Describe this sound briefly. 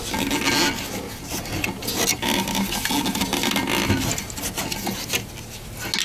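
Scraping and rubbing of hands and tools on a brass air fitting as it is threaded onto the bus's air-brake line, with a few sharp metal clicks.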